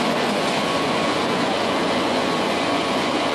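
Ice resurfacing machine running: its engine gives a steady drone with an even hiss over it.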